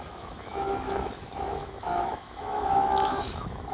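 Ship's horn, heard at a distance across the harbour, sounding a series of short blasts and one longer blast near the end, all at the same steady pitch.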